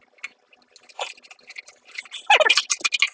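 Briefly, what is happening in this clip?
Hands handling a hard plastic RC car body and small sticker pieces: scattered light clicks and taps.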